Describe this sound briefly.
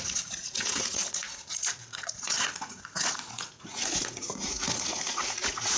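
Brown kraft paper mailer envelope crinkled and pulled open by hand: irregular crackling and rustling of stiff paper, with a few sharper crackles along the way.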